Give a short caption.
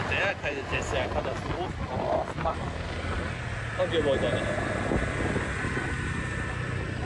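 Motor scooter engine running steadily under way, with wind rushing over the microphone.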